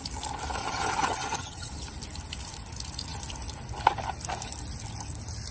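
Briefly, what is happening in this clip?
A stream of water pouring and splashing onto an animal inside a wire-mesh live trap and onto the trap floor beneath it.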